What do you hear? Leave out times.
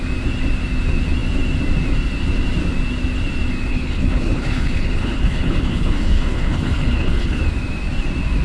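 Keikyu 1500 series electric commuter car, a VVVF retrofit with a Toyo IGBT inverter, running along the line, heard from inside the passenger car. A steady low rumble of wheels on rail, with a steady high whine that wavers slightly in pitch.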